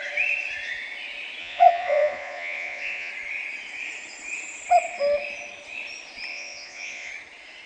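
Birdsong: a repeated two-note hooting call, a higher note followed by a lower one, every two or three seconds, over a chorus of warbling songbirds that fades out near the end.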